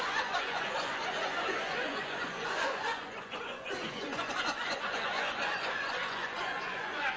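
Studio audience laughing, a dense, steady wash of many voices at once.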